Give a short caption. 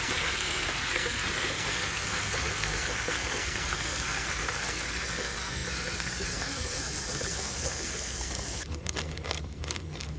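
Water trickling steadily into a temple garden pond.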